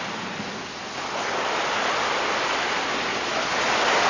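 Sea surf washing on a rocky shore: a steady hiss of waves that swells louder about a second in.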